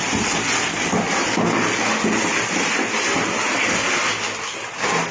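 Plastic packaging and bubble wrap crinkling and rustling as parts are handled, with a few light knocks.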